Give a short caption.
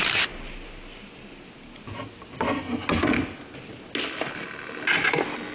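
Handling noises of a suitcase-style turntable and a vinyl record.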